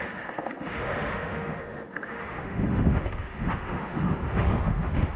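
Wind buffeting the microphone with water washing against shoreline rocks. The wind gusts louder from about three seconds in.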